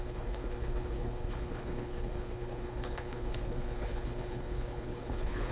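Steady low background hum with a faint constant tone, and a few faint light clicks from a small screwdriver and tiny laptop screws being handled.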